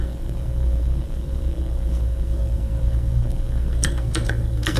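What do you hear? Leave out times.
Computer keyboard being typed on.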